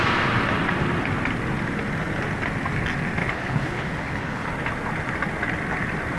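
Model train running along its track, heard from a camera riding on board: a steady rolling rumble and hiss with faint irregular clicks.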